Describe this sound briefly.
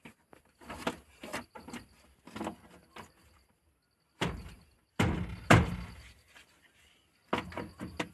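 Irregular dull thumps and knocks as a new door trim panel is pushed and struck against a Maruti 800's front door so its push clips snap into the door holes.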